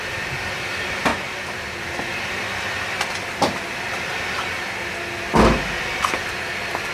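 Mazda MX-5 four-cylinder engine idling steadily through a Goodwin Racing Street Single exhaust. A few sharp clicks and one louder thump about five and a half seconds in break through the idle.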